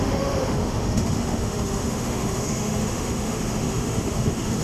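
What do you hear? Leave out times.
A vehicle driving along a road: steady engine hum and road noise.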